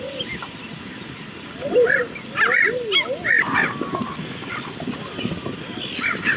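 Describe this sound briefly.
Common eider drakes calling on the water: a chorus of short rising-and-falling cooing notes.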